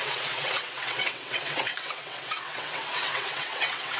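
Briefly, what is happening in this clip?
Automatic micro switch assembly machine running: rapid, irregular metallic clicks and clatter from its assembly stations and index table, over a steady hum and hiss.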